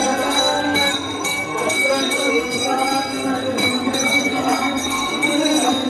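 Voices chanting in long, sustained, bending lines over a loudspeaker, with a steady high ringing tone running under them.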